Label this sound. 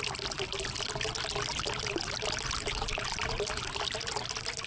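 crackling sound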